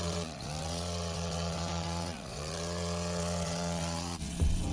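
Stihl KombiSystem power tool with a pole attachment running at high speed while trimming a shrub. Its steady motor pitch sags and recovers twice.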